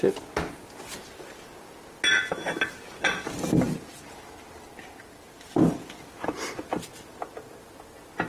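Cylinder liners being handled and set into the bores of an aluminium engine block: a string of irregular metallic clinks and knocks, the one about two seconds in ringing briefly.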